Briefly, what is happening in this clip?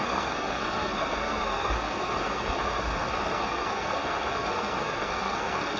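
Mountain stream water rushing steadily.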